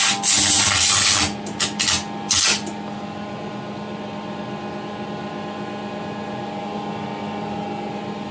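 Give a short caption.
Steady electrical hum from the arc lamp's home-built transformer power supply.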